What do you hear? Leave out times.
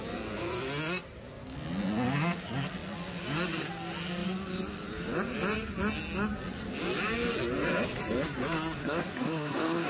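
Two-stroke youth motocross bike engines, the KTM 85 among them, revving hard through the corners, the pitch climbing and dropping over and over as the throttle opens and closes.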